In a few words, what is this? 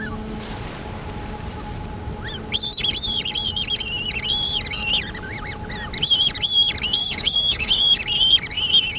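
predator call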